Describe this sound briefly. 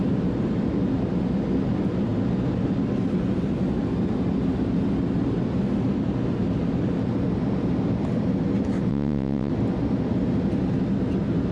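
Cabin noise inside a Boeing 747-8i landing.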